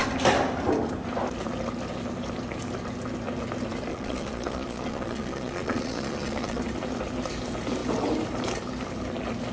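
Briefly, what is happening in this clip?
Thick curry gravy with bell peppers simmering in a pot, bubbles popping and blipping steadily, with a silicone spatula stirring through it now and then.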